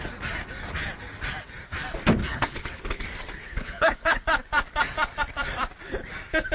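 Hissy old film soundtrack with a single bang about two seconds in. From about three and a half seconds in comes a run of quick, high-pitched women's giggling.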